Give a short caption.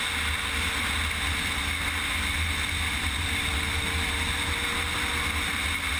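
Sportbike engine under way, heard from onboard over heavy wind rumble on the microphone.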